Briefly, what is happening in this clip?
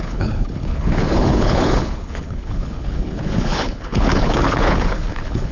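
Skis carving down a groomed snow slope.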